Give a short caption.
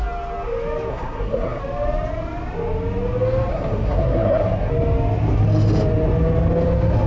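Hitachi GTO-VVVF inverter and traction motors of a Tokyu 9000 series train as it powers away from a stop.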